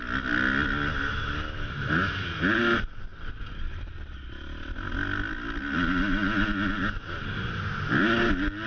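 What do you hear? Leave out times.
Motocross bike engine revving hard, its pitch climbing and dropping again and again as the rider accelerates, shifts and backs off.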